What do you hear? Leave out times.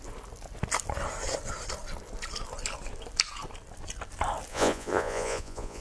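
Close-miked eating: one person's mouth clicks, wet chewing and lip smacking as she bites into and eats a soft snack.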